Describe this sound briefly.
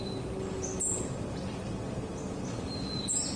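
Small songbirds chirping.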